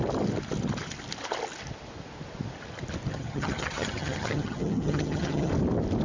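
Hooked trout thrashing and splashing at the water's surface while being played on a lure rod. Wind buffets the microphone, turning into a heavier low rumble about five seconds in.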